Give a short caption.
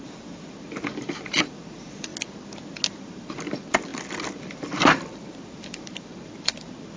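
Small metallic clicks and jingling of loose revolver cartridges being handled and loaded into the cylinder.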